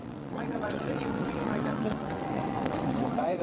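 Steady hubbub of a busy indoor food court: indistinct background voices over a constant room rumble.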